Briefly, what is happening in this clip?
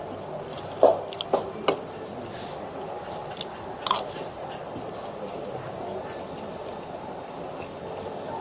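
Insects trilling steadily in a fast, even pulse.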